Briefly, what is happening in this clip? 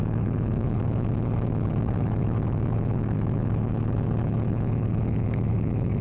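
Yamaha snowmobile engine running steadily under way, a constant drone.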